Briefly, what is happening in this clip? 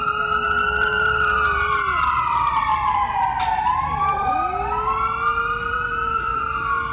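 Yorkshire terrier howling: long wailing howls that rise and fall in pitch and overlap one another.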